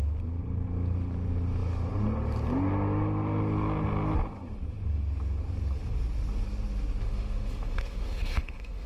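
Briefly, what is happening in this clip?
Jet ski engine running under way, its pitch rising and falling with the throttle as it crosses choppy water.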